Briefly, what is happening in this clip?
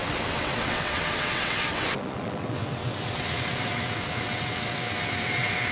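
Steady hissing industrial noise of metal machining and grinding, a milling cutter and an abrasive disc working metal parts.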